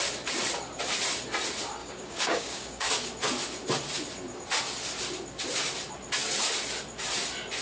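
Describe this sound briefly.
Broom sweeping a kitchen floor in quick, short strokes.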